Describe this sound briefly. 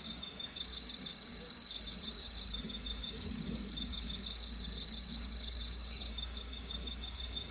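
Crickets trilling at night.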